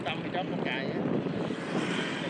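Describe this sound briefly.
Steady rushing wind and road noise from riding along a road.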